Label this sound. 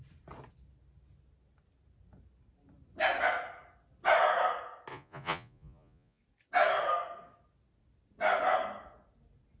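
dog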